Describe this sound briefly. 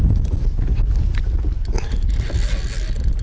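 Wind buffeting the microphone in an open boat: a loud, steady low rumble with a faint hiss and scattered small knocks.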